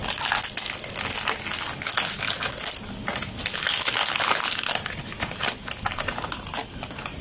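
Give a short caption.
Foil booster-pack wrapper crinkling as it is handled and opened.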